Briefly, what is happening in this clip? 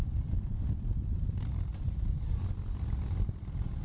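Harley-Davidson V-twin motorcycle engine running under way on a ride. The engine note dips and recovers with throttle changes.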